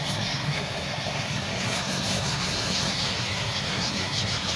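Car engine idling steadily with the hood open, with a fast, even ticking over its running sound.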